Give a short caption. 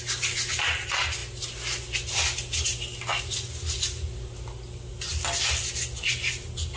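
A brush scrubbing mineral spirits over a bare cast-iron engine block in short, irregular scratchy strokes, cleaning off machine-shop oil before paint. A steady low hum runs underneath.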